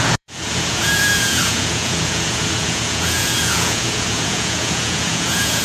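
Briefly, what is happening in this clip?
Steady auto-shop background noise with no distinct work sound.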